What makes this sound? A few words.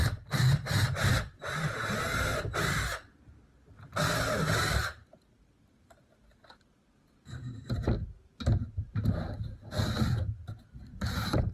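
cordless drill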